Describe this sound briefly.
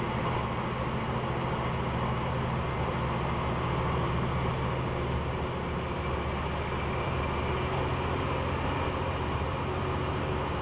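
The diesel engines of a KiHa 187 series railcar run under power, heard from inside the passenger car as a deep, steady drone over track rumble.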